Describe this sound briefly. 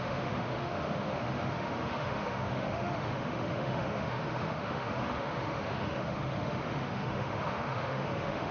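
Puffs snack production line running steadily: a continuous mechanical hum with a few constant tones, from the rotating stainless-steel flavouring drum tumbling yellow maize puffs and the line's motors.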